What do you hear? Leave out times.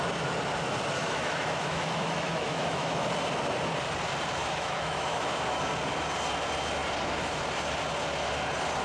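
Airbus A320-214's CFM56-5B jet engines running at taxi power, a steady rush with a faint high whine.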